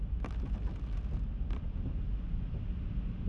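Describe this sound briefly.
Heavy rain hissing over the low rumble of a car driving on a wet road.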